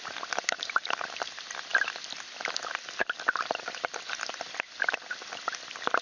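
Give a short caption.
Storm water rushing along a flooded gutter with heavy rain splashing into it.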